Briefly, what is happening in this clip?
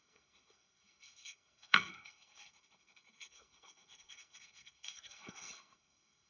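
Small plastic rolling pin rolled back and forth over sugarpaste on a plastic board.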